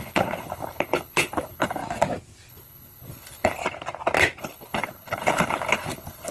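Hands handling a clear plastic disc case and its paper fold-out booklet: a string of sharp plastic clicks and paper rustling, with a pause about two seconds in and the loudest click about four seconds in.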